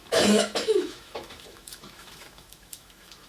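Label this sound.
cough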